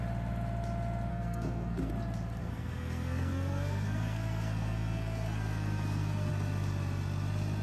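John Deere tractor engine running under load, rising in pitch and level about two and a half seconds in as the throttle comes up, with a single sharp knock about one and a half seconds in.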